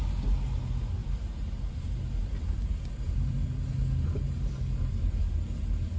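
Steady low rumble of a car driving on a wet road, tyre and engine noise heard from inside the cabin.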